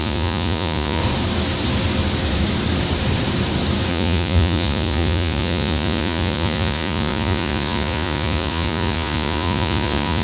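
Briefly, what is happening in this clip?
Steady cabin noise of an express coach cruising at highway speed on a rain-soaked road: engine drone under the hiss of tyres on wet asphalt.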